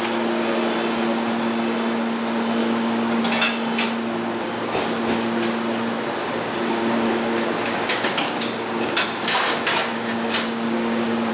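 Metallic clanks and knocks from crew working at the coupled ends of two Meitetsu μSKY trains, fitting the gangway footplate between the cars. The knocks come singly from about three seconds in and bunch together near the end, over the steady hum of the standing trains.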